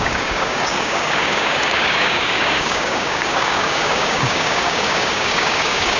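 Water pouring steadily from an inlet into a concrete fish-farm channel, an even rushing noise.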